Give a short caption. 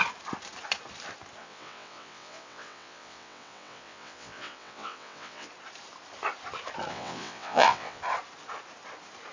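Siberian huskies playing close to the microphone, their sounds coming in short clusters.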